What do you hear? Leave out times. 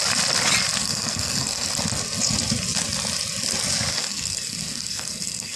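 Beaten eggs sizzling in hot oil in a wok, loudest as they are poured in and fading steadily as they set. A metal spatula scrapes and taps the pan a few times.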